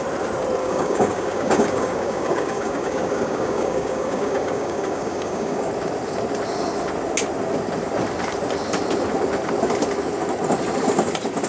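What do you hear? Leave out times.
Passenger train running on the rails, heard from inside the coach: a steady rumble of wheels on track with scattered sharp clicks.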